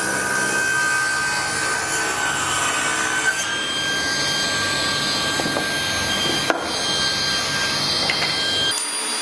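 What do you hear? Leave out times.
Laguna Fusion 3 hybrid table saw ripping thick wooden boards, the blade cutting steadily through the wood with a steady high whine.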